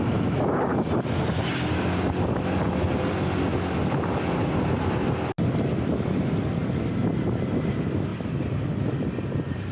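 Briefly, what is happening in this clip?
Motor scooter engine running at a steady road speed, with wind rushing over the microphone.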